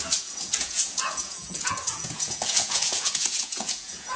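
A dog giving a few short yips over steady clicking and scrabbling noise.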